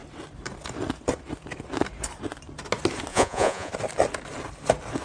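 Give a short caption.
Close-up crunching and chewing of shaved ice: a dense, irregular run of sharp crunches as mouthfuls are bitten and chewed.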